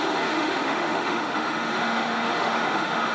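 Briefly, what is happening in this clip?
Passenger train running along the track.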